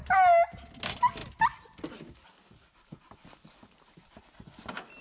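A bluetick hound gives two short high cries in the first couple of seconds, among sharp knocks and rattles from the aluminium dog box in the pickup bed as the dogs are loaded. Faint knocks follow.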